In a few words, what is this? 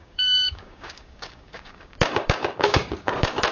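pistol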